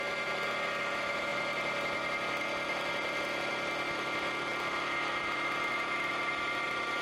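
CNC wood lathe turning a wooden baseball bat: the machine runs steadily with a few constant whining tones over the even noise of the cutter shaving the spinning blank.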